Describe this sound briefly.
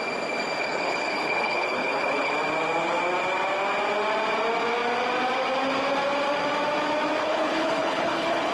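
81-740/741 Rusich metro train pulling out of the station and accelerating.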